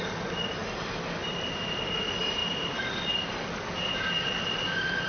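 Double-stack container cars of an intermodal freight train rolling across a curved steel trestle bridge: a steady rumble with wheel squeal from the curve in high, thin tones that come and go.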